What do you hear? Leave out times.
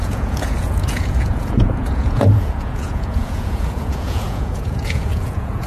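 A GMC Acadia's rear side door being opened.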